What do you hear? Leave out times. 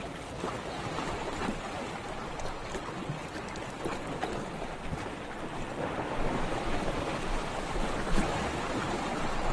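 Ocean waves: a steady wash of moving water.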